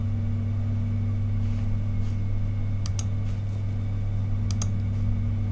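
Two pairs of sharp computer mouse clicks, about two and a half and about four and a half seconds in, over a steady low hum.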